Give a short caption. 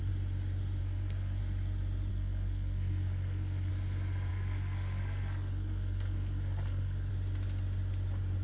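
Kubota KX040-4 mini excavator's diesel engine running steadily under a low hum.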